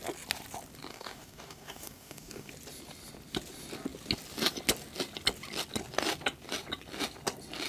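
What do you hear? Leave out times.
Close-miked biting and chewing of a turkey Swiss sandwich.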